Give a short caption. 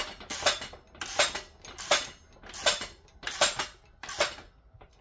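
Sharp metallic clicks and clinks as a hand ratchet turns a bushing press tool to press a polyurethane control arm bushing into its bore.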